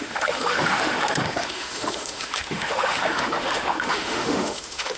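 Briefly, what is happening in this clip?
Water splashing and trickling, in uneven swells with scattered sharp clicks.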